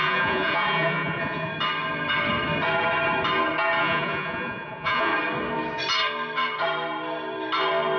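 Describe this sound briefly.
Three church bells swung full circle in a Valencian-style volteo: the 927 kg San Jordi in F, the 244 kg Santíssim Crist del Consol in C and the 81 kg Rabajolet in G, cast in 1954 and 1662. They clang over and over in a busy, irregular pattern.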